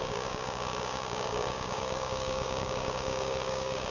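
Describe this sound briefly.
Hilti SFC 22-A cordless drill/driver running steadily under heavy load, driving a large hex-head screw into wood through a socket adapter.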